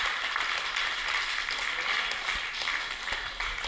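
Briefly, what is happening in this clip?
A small crowd applauding.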